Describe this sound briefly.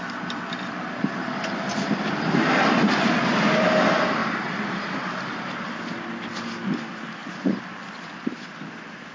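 Rubber-padded metal pier feet being handled and fitted onto aluminium legs: scattered clicks and knocks, in two clusters. Between the clusters a broad rushing sound swells and fades.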